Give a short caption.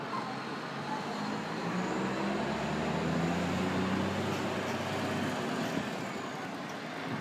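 City street traffic noise.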